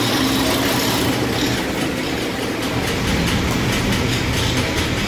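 A steady, low mechanical hum with an even hiss over it, unchanging throughout.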